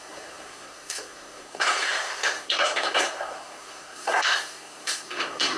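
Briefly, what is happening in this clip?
Large plastic LEGO Duplo bricks clicking and clattering as they are picked from a loose pile and pressed together.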